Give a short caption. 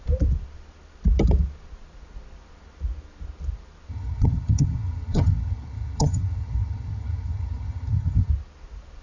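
Computer keyboard keystrokes and mouse clicks picked up by a desk microphone: irregular dull thumps with a few sharp clicks.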